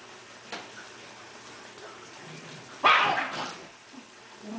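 A dog gives one loud, harsh bark about three seconds in, a play-fighting bark during rough play with other dogs.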